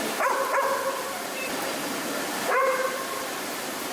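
A dog barking three times: two quick barks close together near the start, then one more about two seconds later, over a steady background hiss.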